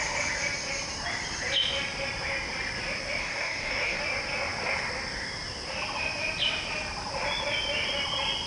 蓮華池藥用植物標本園, 魚池鄉五城村 - wetlands
birds sounds, wetlands, Frogs chirping
Zoom H2n MS+XY